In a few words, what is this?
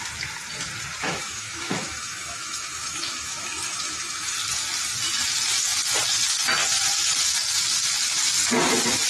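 frying food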